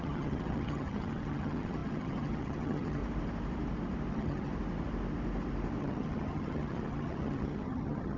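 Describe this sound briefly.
A 2M62 twin-section diesel locomotive's two-stroke diesel engines run with a steady low drone as it moves away along the track. The sound fades slowly.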